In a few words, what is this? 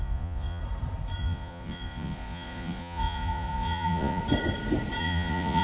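train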